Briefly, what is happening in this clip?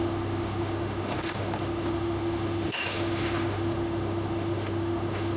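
Metal spoon knocking and scraping against a nonstick frying pan while stewed sauerkraut is scooped out.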